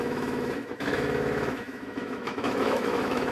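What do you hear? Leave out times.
Thermomix TM6 motor running steadily with its slicer attachment, cutting radishes, mushrooms and parsley root into thin slices.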